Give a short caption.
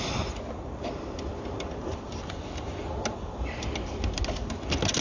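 Small metal clicks and ticks of a socket and extension turning the terminal nut on an alternator's main output stud.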